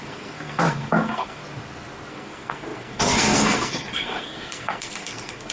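Handling noise from an iPad Pro and its loose display panel on a wooden workbench: two sharp knocks about a second in, a short scraping slide around three seconds in, then a few light ticks.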